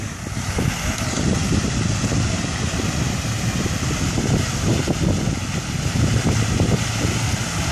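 Wind rumbling on the microphone over a steady rush of splashing water from a plaza of fountain jets.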